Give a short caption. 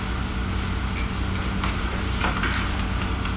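Steady low hum and rumble of a large hangar's room tone, with a few faint clicks and knocks.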